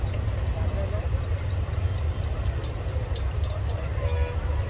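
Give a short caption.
Open-air riverside ambience.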